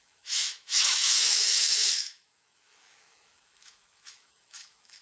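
A short puff, then a loud hiss lasting about a second and a half. Four light clicks follow as small 3D-printed PLA plastic parts are handled and fitted together.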